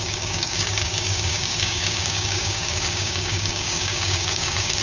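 Salmon steaks and chopped sweet green peppers sizzling and crackling steadily in a nonstick frying pan, the fatty fish frying in its own fat with no oil added.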